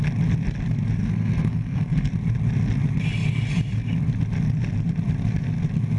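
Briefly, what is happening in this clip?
Steady low rushing and buffeting of wind over a handlebar-mounted GoPro's microphone on a road bike riding at race speed in a pack.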